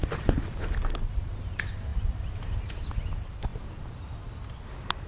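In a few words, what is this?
footsteps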